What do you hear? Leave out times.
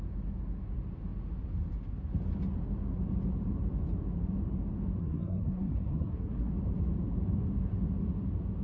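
Car driving, with a steady low rumble of engine and tyres on the road.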